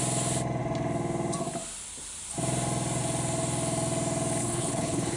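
AZTEK double-action airbrush spraying paint: a steady hiss of air over the even hum of a small motor driving the air supply. The hum drops out for under a second about two seconds in, then carries on.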